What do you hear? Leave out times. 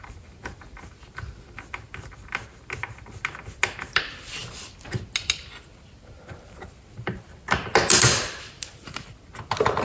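Ratchet wrench clicking in quick runs as the 8 mm bolts of a Honda Navi's left crankcase cover are backed out.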